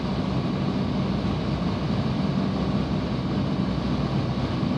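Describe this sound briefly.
Piper PA-28 Cherokee's piston engine and propeller running steadily in flight, heard from inside the cabin.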